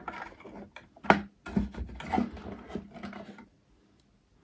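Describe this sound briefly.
Small metal parts of a tobacco filling machine's mechanism clicking, scraping and rattling as a metal lever plate is worked loose, lifted out and set down on a hard tabletop.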